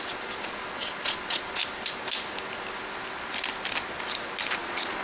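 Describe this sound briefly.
Metal vape mod tubes being screwed together by hand: an irregular run of small, sharp metallic clicks and ticks from the fine threads.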